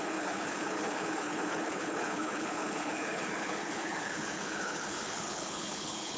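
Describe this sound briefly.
Steady running noise of a CNC router's vacuum hold-down pump.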